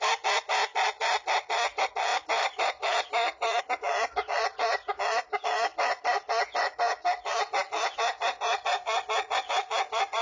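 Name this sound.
rooster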